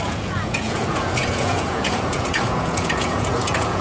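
Clams and basil stir-fried in a large metal wok: a steady sizzle with sharp, irregular clinks and scrapes of a metal ladle against the pan, two or three a second.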